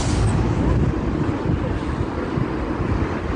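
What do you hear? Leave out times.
Road traffic on a town street: vehicles passing in a steady rumble.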